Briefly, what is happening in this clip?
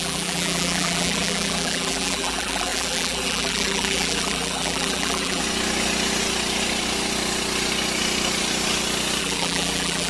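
Ferrex petrol high-pressure washer running steadily: an even engine drone with an unchanging pitch under the hiss of the water jet spraying on paving tiles.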